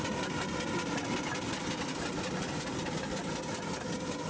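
An engine running steadily with a fast, even beat of about nine beats a second.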